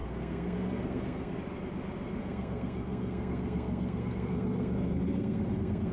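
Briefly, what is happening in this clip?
A diesel-electric locomotive hauling a passenger train approaches, its engine rumble growing.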